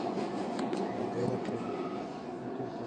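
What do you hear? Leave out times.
Inside a moving CPTM Série 2000 electric multiple unit.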